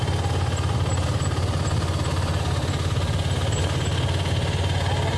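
Engine of a vehicle running steadily at cruising speed, heard from inside the cab along with road noise, a low hum with a fast even rattle.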